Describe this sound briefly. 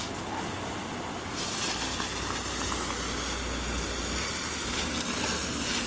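Garden hose spray nozzle hissing steadily, its jet of water spattering on the grass and on a running dog.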